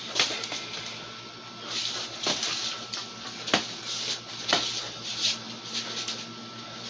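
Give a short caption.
Gloved sparring.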